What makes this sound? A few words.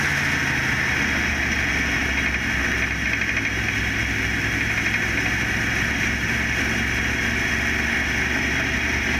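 race car engine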